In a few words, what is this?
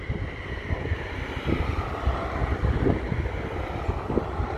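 vehicle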